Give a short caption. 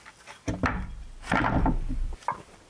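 Flat flagstones handled and set down.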